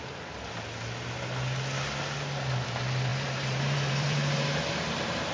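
Steady hiss of falling rain, with a distant engine's low hum swelling from about a second in and cutting out near the end.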